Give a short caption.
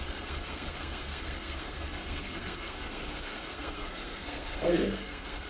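Steady hiss of radio static from a spirit-box radio scanner sweeping through frequencies, over a low rumble.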